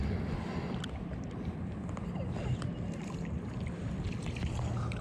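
River current washing and lapping around a wading angler's legs, a steady low rush, with a few light clicks.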